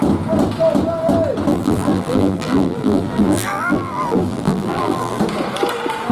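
Steady hand clapping in gloves, about four claps a second, with voices calling out behind it.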